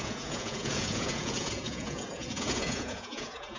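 A vehicle engine running, growing louder through the middle and fading near the end.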